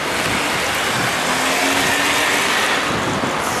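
A vehicle passing on a city street: a steady rush of road noise that swells to its loudest about two seconds in, then eases.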